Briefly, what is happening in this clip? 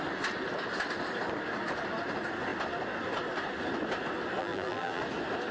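Rolling noise of a 1920s passenger carriage running along the track, loud and steady.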